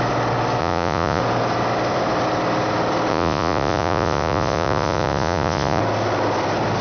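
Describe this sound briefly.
Tatra 8x8 trial truck's diesel engine running steadily under load as the truck crawls over rough ground.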